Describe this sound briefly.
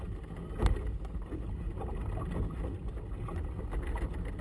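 Steady deep rumble of wind and choppy water around a boat.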